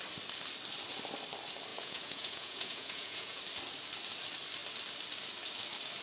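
Freshly chopped shallots sizzling steadily in hot oil with cumin seeds in an aluminium pressure cooker, with faint crackles.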